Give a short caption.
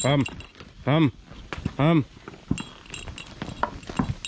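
Cattle mooing in a wooden corral.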